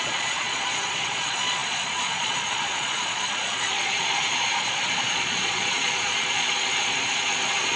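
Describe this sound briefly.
Band sawmill running and sawing meranti timber: a steady, dense mechanical noise with a faint hum that comes and goes several times.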